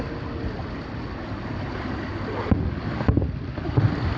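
Distant aerial firework shells bursting: sharp bangs, the two loudest about half a second apart just past the middle, with smaller ones near the start and end, over a steady noisy background.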